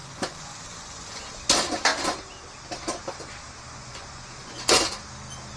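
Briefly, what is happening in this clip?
Scattered sharp clattering knocks, some in quick runs of several.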